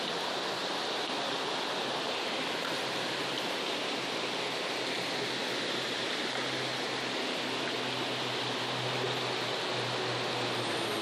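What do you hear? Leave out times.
Steady rushing and burbling of a shallow stream's flowing water.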